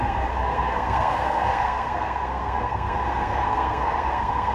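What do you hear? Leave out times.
Interior sound of a Manchester Metrolink M5000 tram running along the track: a steady rumble of wheels on rail under a continuous electric motor whine that grows slightly louder as it goes.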